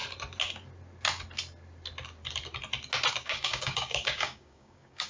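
Typing on a computer keyboard: irregular keystroke clicks, with a quicker run of keys about three seconds in and a short pause near the end.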